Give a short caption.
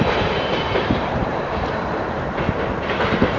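Diesel-hauled freight train rolling past: a steady rumble of wheels on rail with scattered clicks over the rail joints.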